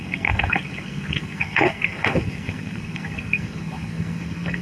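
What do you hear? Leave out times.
A wet gillnet being hauled hand over hand into a wooden boat: water trickling and dripping off the net, with scattered clicks and knocks against the hull.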